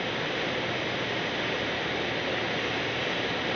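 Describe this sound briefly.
Steady cabin noise inside a Piper light aircraft on final approach and landing: engine drone and rushing air blend into an even, unchanging hiss, with no distinct touchdown thump.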